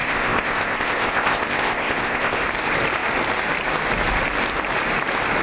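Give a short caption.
A large concert-hall audience applauding, a dense, steady clapping that does not let up.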